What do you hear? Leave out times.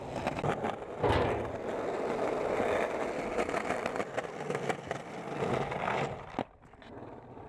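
Skateboards on concrete: wheels rolling with sharp clacks from tail pops, landings and board hits.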